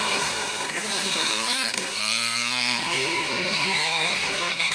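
Several small youth dirt bike engines running on a race course, their pitch rising and falling and overlapping as the riders throttle on and off and shift.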